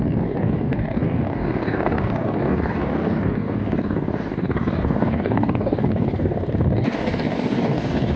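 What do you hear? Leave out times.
Kamov Ka-52 attack helicopter flying, its coaxial rotors and turboshaft engines making a continuous loud, rapid rotor chop.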